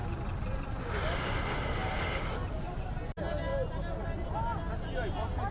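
Busy street: scattered voices of a passing crowd over steady traffic rumble, with a brief hiss about half a second in and a momentary dropout just past halfway.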